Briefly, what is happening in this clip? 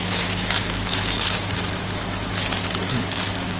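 Clear plastic packaging of small toy packets crinkling as the packets are picked up and handled.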